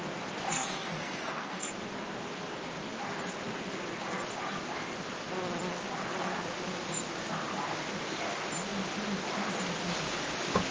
bee buzzing
insect, buzzing, bee